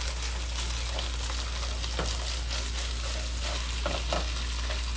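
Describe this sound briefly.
Thin-sliced marinated beef sizzling steadily in oil in a nonstick skillet over turned-down heat, stirred with a silicone spatula.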